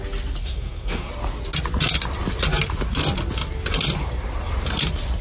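Light metallic jingling, about five short clinks starting about one and a half seconds in, over a steady low rumble.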